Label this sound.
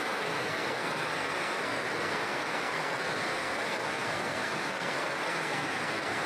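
river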